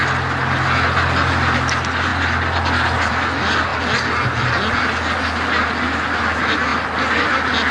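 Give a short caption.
A large flock of domestic ducks quacking together in a dense, continuous chorus.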